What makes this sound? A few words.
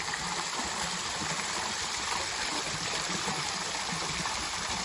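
fountain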